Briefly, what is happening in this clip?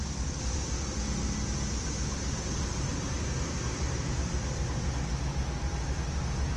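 Amtrak diesel locomotives, a GE P42DC and a Siemens ALC-42, running at close range: a loud, steady low engine hum under constant fan and blower noise.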